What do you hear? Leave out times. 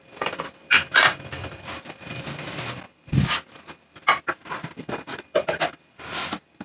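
Dishes and plates being set down on a counter: irregular clinks and knocks of ceramic and plastic, with short scrapes.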